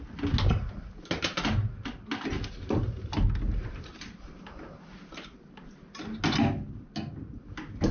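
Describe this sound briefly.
Irregular knocks, clicks and rattles of furnace parts and wiring being handled inside a sheet-metal gas furnace cabinet.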